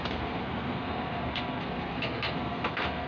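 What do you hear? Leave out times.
Steady hiss of a flameworking bench torch's flame.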